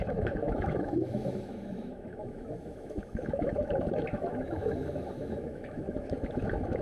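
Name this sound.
scuba bubbles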